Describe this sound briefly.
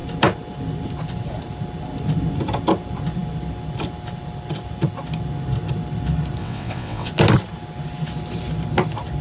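Scissors cutting and handling painted fabric: scattered snips and clicks with the rustle of cloth, a few much sharper clicks.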